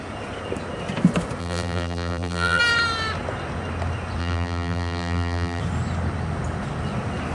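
A Boer goat kid bleats once, about two and a half seconds in: a short, quavering bleat of under a second.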